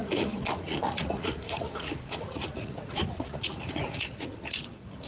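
Close-up eating sounds: wet chewing and lip-smacking of rice and fish curry, with irregular sharp clicks from the mouth. Near the end comes a louder crunching bite into a raw leaf filled with rice.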